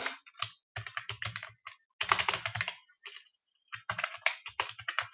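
Typing on a computer keyboard: quick runs of keystrokes, with a pause of about a second a little past the middle.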